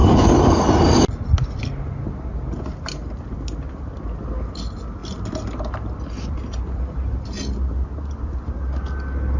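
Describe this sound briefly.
Butane canister gas torch: gas hisses with a couple of sharp clicks.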